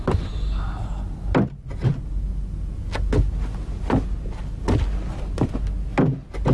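Slow footsteps on a hard floor, a sharp knock about every three-quarters of a second, with a round wooden drum stool set down with a knock near the end, the loudest sound here.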